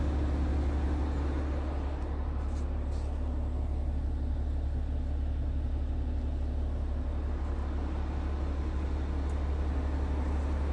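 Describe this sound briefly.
Scania G tractor unit's engine idling, a steady low drone.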